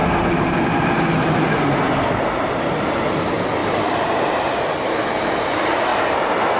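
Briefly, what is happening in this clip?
Class 60 diesel locomotive.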